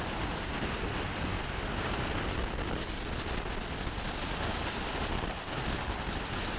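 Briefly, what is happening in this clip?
Wind rushing over the microphone of a Honda Transalp motorcycle moving at road speed, a steady dense noise that buries the engine.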